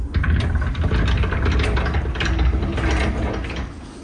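Old sliding front door of a house, framed in metal and glass, dragged open along its track, a continuous rattling rumble full of small clicks that lasts about three and a half seconds.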